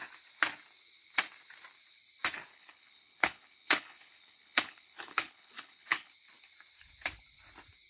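Machete chopping soft green wattle branchlets into short pieces: about a dozen sharp chops, roughly one a second, a few coming closer together.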